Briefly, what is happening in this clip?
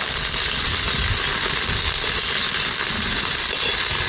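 Pieces of stingray, coated in salt and turmeric, frying in oil in a wok: a steady sizzle with stirring.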